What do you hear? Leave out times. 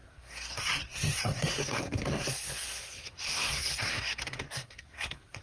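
Pages of a coloring book being turned and handled.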